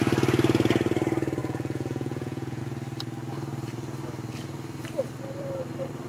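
An engine running with a steady low hum, loudest in the first second and then slowly fading, with a few faint clicks.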